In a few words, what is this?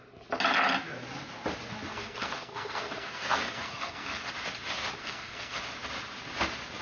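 bubble wrap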